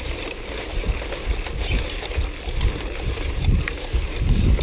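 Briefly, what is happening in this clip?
Mountain bike riding along a dry dirt trail: tyre noise and small rattles and clicks from the bike.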